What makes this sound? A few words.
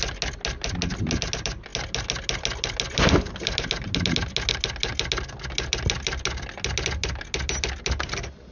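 typewriter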